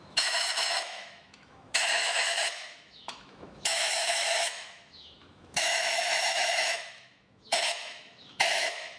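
Compressed-air blow gun fired in six short blasts of hiss, each half a second to a second long and starting abruptly, blowing dirt out of the spark plug wells before the plugs are removed.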